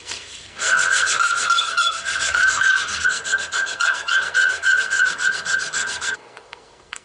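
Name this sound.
power drill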